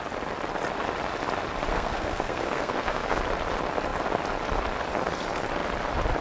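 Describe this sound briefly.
Heavy rain pouring steadily onto flooded ground, a dense even hiss.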